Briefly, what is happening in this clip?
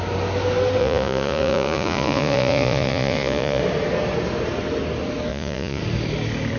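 A motor vehicle driving past close by.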